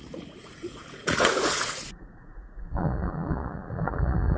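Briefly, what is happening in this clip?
Fishing at a swampy pool.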